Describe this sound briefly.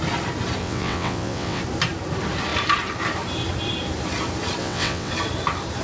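A long metal ladle stirring spices frying in oil in a large aluminium pot: a steady sizzle.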